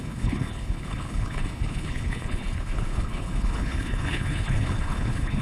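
Skis sliding and scraping over rock-hard, frozen snow, with wind rumbling on the microphone, growing gradually louder as the skier picks up speed.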